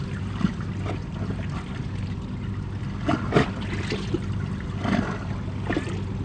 Riemst, Belgique - The Albert canal
One of my favourite place : at night it's cold, snuggled in a sleeping bag, drinking an hot infusion, looking to the barges driving on the canal, far away the very beautiful Kanne bridge. One of the boat was the Puccini from Remich (Luxemburg, MMSI: 205522890), and I sound-spotted it driving 3 times !